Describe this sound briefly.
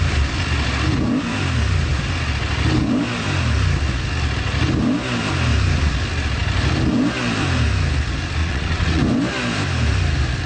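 BMW F 750 GS's 853 cc parallel-twin engine idling steadily.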